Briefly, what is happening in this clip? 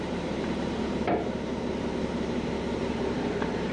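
Heavy diesel truck engine running steadily under load while a loaded semi-trailer is dragged out of a ditch.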